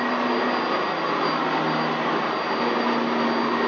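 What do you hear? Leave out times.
Sanitaire SC679J commercial upright vacuum cleaner, fitted with a Vibra-Groomer II brush roll, running steadily with a constant high motor whine as it is pushed over carpet.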